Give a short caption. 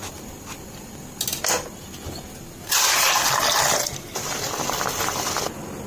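Water rushing and bubbling in a steel pot of whole scored tomatoes being blanched for peeling.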